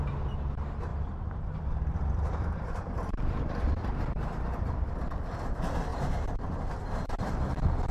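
Motorcycle running under way, a steady low drone and rumble from the engine and the ride.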